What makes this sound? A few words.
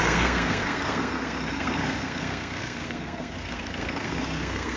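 car engine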